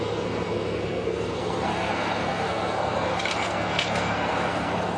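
Tow-behind wood chipper running steadily at speed, its engine and spinning cutter making a loud even drone, with a few brief high clicks a little past halfway.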